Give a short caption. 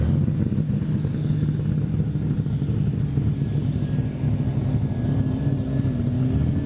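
Large diesel tractor engines running loudly and steadily.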